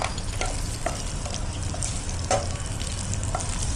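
A tempering of mustard seeds, cumin, chana dal, peanuts and green chillies sizzling in hot ghee in a nonstick kadai while a spatula stirs it. There are a few sharp clicks, the loudest about two and a half seconds in.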